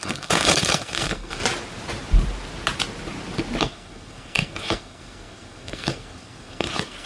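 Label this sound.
card pack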